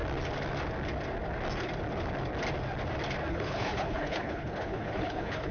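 Rally car at full pace on a gravel stage, heard from inside the cabin: the engine runs hard under load, and gravel and stones strike the underbody in scattered sharp clicks.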